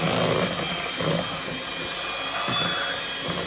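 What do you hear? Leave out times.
Electric hand mixer running, beating flour into cake batter.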